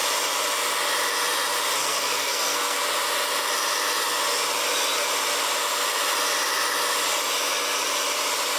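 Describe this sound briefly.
Angle grinder turned down on its speed variator to about 7,000 RPM, a unitized finishing disc held lightly against a steel bar: a steady motor whine with the hiss of the disc on the metal, the machine note light because it is not being pushed.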